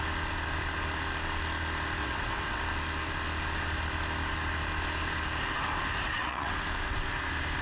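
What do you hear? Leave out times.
Honda Super Cub C125's single-cylinder four-stroke engine running at a steady cruise, heard from the rider's seat with road and wind noise.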